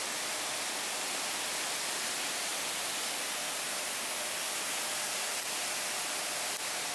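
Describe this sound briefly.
Steady rush of water from a large waterfall and rapids.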